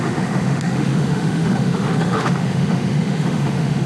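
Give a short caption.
Pickup truck driving slowly over a rough dirt pasture track, heard from inside the cab: a steady engine and tyre rumble with a few light knocks and rattles.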